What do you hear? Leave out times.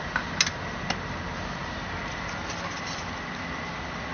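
Street traffic: steady low hum of vehicle engines.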